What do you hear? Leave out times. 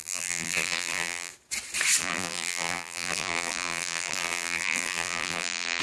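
Unboxing handling noise: a cardboard box, paper inserts and a small metal lighter being handled, with irregular rustling, clicks and taps.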